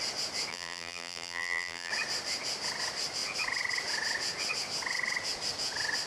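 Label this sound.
frog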